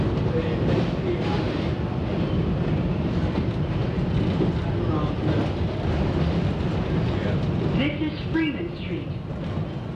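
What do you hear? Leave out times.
Kawasaki R110A subway train running on elevated track, heard from inside at the front of the car: a steady rumble and clickety-clack of the wheels over the rail joints.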